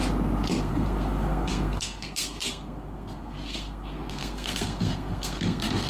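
A cat batting a hard dried persimmon seed across a wooden floor: scattered sharp little clicks and taps of the seed and paws, one about half a second in, a quick burst around one and a half seconds in and another run toward the end.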